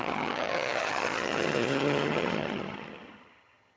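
Steady jet engine noise of two CF-18 Hornet fighter jets flying overhead, fading away to silence in the last second or so.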